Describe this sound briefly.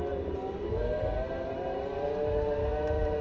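Electric go-kart motors whining.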